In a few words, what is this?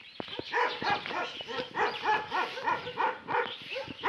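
dog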